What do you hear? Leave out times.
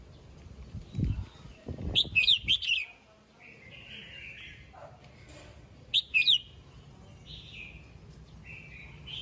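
Red-whiskered bulbul singing.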